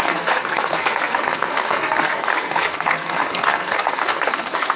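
Crowd applauding: many hands clapping irregularly and densely, to welcome a speaker to the microphone.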